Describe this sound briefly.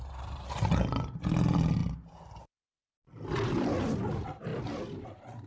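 Male lion roaring.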